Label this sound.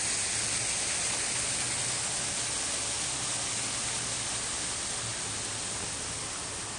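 fountain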